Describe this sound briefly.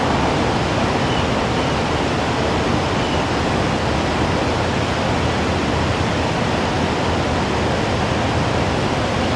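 Steady outdoor background noise.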